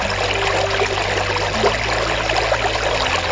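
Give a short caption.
Steady sound of running water, like a babbling stream, an even splashing hiss that does not let up.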